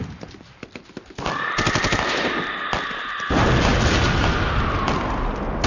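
A rapid series of sharp bangs, with a steady high tone sliding slightly down through the middle and a loud low rumble joining about halfway in.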